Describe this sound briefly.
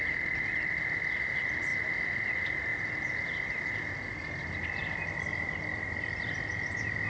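A dense chorus of tree frogs trilling without a break, heard as one steady high-pitched drone.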